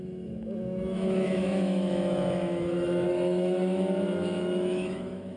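Sport motorcycle engine heard from the roadside, growing louder about a second in, its pitch dipping and climbing again as it works through a bend, then fading near the end, over a steady low engine drone.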